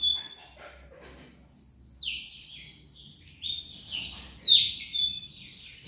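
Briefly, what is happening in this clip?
Blackthroats (yellow-rumped seedeaters) chirping and singing.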